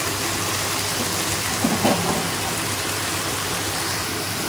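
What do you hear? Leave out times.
Chopped greens, onion and tomato sizzling in a frying pan with a steady hiss as they are stirred.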